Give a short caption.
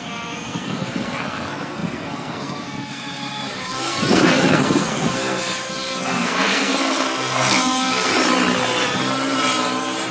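Align T-REX 700N RC helicopter's YS 120SR two-stroke nitro engine with a Hatori tuned pipe, running hard through aerobatic flight.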